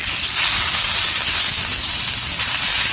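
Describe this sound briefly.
Beef steaks sizzling loudly in a hot frying pan.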